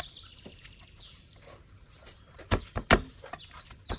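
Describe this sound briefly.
Hand-forged 5160 spring-steel chef knife cutting and chopping raw rib meat and bone on a wooden cutting board: scattered sharp knocks, some in quick runs of three or four. Birds chirp in short repeated phrases in the background.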